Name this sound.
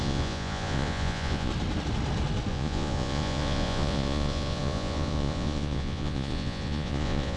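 moped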